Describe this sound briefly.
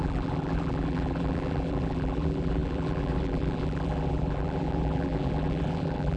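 Royal Enfield Meteor 350's 349 cc single-cylinder engine and exhaust running steadily while the motorcycle cruises.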